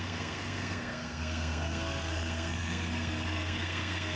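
Massey Ferguson 8220 tractor's diesel engine running steadily as it pulls a loaded silage trailer. About a second in the engine note dips briefly with a falling whine, then it carries on steadily.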